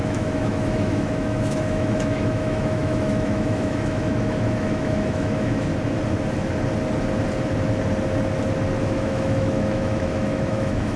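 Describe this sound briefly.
Steady cabin rumble inside a Boeing 787-9 rolling along the ground, with its engines at low taxi power, and a steady hum tone above the rumble.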